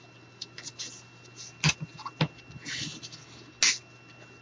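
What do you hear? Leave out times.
Hands handling and rubbing a sheet of very thick craft paper on a desk: soft scraping and rustling.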